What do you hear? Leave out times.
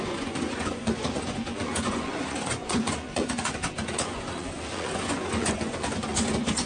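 Beyblade X spinning tops whirring as they race around a plastic stadium floor, with sharp clacks each time they collide. It starts suddenly with the pull of a string launcher.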